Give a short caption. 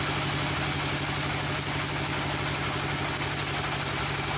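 Band sawmill running, its vertical band-saw blade cutting lengthwise through a hardwood log: a loud, steady machine noise.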